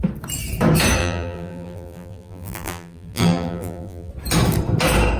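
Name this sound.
knocks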